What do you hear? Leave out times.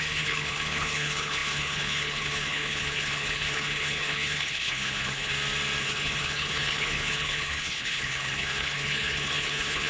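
Old snowmobile engine running under way, heard from on board, its pitch rising and falling repeatedly with the throttle over a steady hiss.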